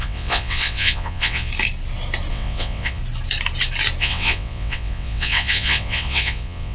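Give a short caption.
Cleaning rod pushing and pulling cotton patches through a Walther CCP pistol barrel. It makes faint, scratchy rubbing strokes and small clicks of the rod and gloved hands against the metal, irregular throughout, over a steady low hum.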